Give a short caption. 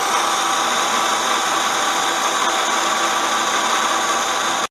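Metal lathe running in reverse while an upside-down boring bar cuts inside the bore of a mild-steel ring: a steady machine whine with several fixed tones and hiss.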